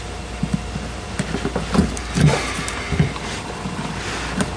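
Small screwdriver tip scratching and picking black sealing compound out of a screw recess on a metal box: a few light clicks and scrapes, the loudest a little after two seconds in.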